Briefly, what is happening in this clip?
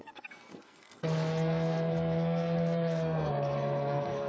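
Small 15-horsepower outboard motor running steadily under way, over wind and water noise.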